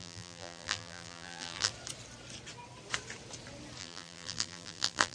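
Meat grilling over a charcoal fire, with scattered sharp crackles and pops from the coals, the loudest few near the end.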